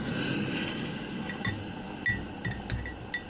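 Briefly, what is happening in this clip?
A brew being made.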